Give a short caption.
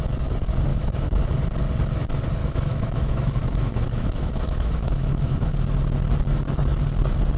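Harley-Davidson Road King's air-cooled V-twin engine running steadily at cruising speed, with wind and road rush over the on-board microphone.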